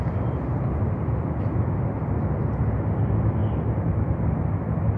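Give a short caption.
Outdoor traffic noise.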